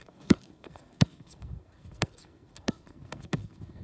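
A small rubber ball dribbled on a concrete court, bouncing about five times in sharp, separate hits a little under a second apart.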